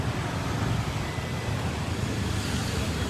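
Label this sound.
vehicle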